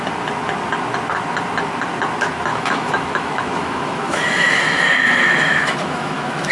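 A young kitten's claws clicking on the bars of a wire cage as she climbs, a few clicks a second. Then one long, high-pitched, steady kitten meow lasting about a second and a half, and a short meow near the end.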